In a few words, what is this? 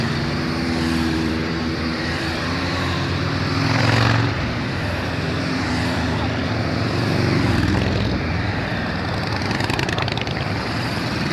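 motorcycle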